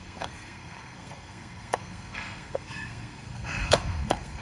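Handling noise of a Vivo V23e smartphone being set into the tray of its box: a few light, separate clicks and taps, then a quick run of louder knocks and rustling near the end.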